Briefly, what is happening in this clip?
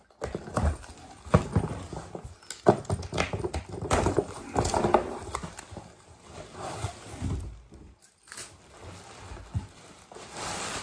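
A cardboard shipping box being opened and its contents handled.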